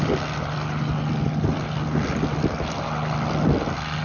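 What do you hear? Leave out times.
Hiller UH-12B helicopter's piston engine and rotors running steadily as it hovers low, a constant low hum under the rotor noise. Irregular gusts of rotor downwash buffet the microphone throughout.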